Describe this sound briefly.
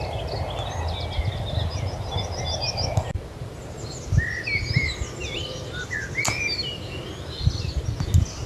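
Several small songbirds singing and calling.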